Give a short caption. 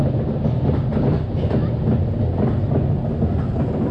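Mine-train roller coaster running along its track, heard from the train.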